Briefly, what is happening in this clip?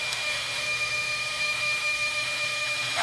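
Cobra CPI2575 power inverter running under a light-bulb load: its small high-speed cooling fan, a low steady hum, and steady high-pitched tones from the incandescent bulbs singing on the inverter's modified sine output, a sign that its power is less clean than many others.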